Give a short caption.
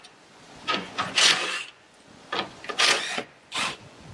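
Hand ratchet clicking in short irregular bursts, one burst per back-swing, as the rear M8 bolts of a car's underbody brace are loosened overhead.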